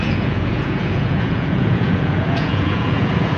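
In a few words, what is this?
cockatiel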